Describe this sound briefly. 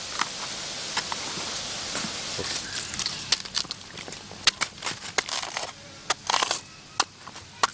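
Irregular sharp snaps, knocks and rustles of elephant-ear plant (Typhonodorum lindleyanum) stalks and fruit being cut and handled by hand.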